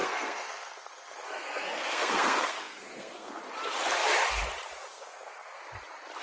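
Small waves washing up on a sandy shore, the wash swelling and fading about every two seconds.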